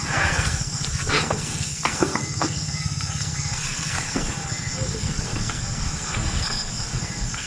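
Mountain bike rolling along a sandy dirt track: tyres crunching over sand and grit, with scattered clicks and rattles from the bike over a steady low rumble.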